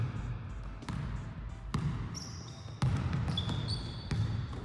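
A basketball bouncing on a wooden gym floor about once a second as a player dribbles, five bounces in all. Short high squeaks of sneakers on the floor come in the middle and the second half.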